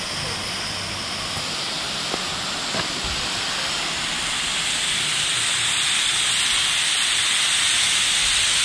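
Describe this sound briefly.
Steady rushing hiss of a waterfall spilling off a rock ledge onto the rocks below.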